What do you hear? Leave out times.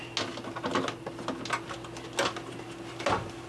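Crank knob of a MaxxAir roof vent fan being turned to wind the lid open.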